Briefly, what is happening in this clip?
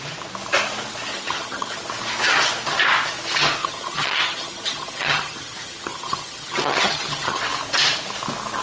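Pages of a thick textbook being turned and flipped by hand.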